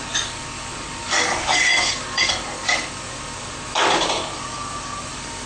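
Kitchen utensils and dishes clinking and knocking against a metal kadai and the counter: a few small clinks, a short run of clatter about one and a half seconds in, and a louder clank about three and a half seconds in that rings briefly.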